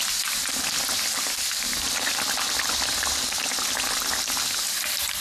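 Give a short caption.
Breaded pork schnitzel frying in oil heated to about 170 °C in a frying pan.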